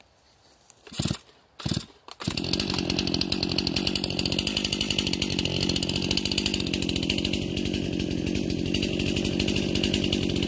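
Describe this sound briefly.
STIHL MS 261 C-M two-stroke chainsaw.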